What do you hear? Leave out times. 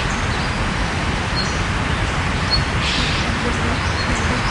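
Natural outdoor ambience.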